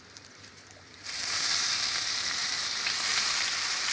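Rum poured over hot pork ribs just out of the oven, hitting the hot baking dish and sizzling. Faint crackling at first, then a loud, steady hiss starts about a second in as the liquid lands.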